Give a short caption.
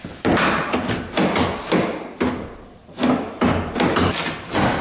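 Repeated metal clanks and knocks of a Polaris Ranger 500's dump-bed tailgate being forced open and shut.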